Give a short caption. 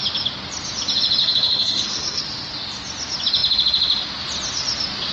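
A songbird singing over and over: each phrase is a high note that slurs downward.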